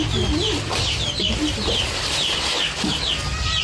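Chicks peeping: a steady run of short, high, falling peeps, several a second. A single sharp click comes about three seconds in.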